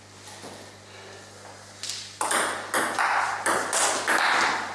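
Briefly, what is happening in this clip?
Table tennis rallies: the ball clicking off rackets and the table in quick back-and-forth strings, three rallies with short pauses between, over a steady low hum.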